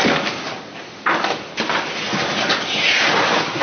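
Paper pages of a spiral-bound notebook being flipped by hand: a run of papery rustles and swishes. The loudest is a sharp flap near the end.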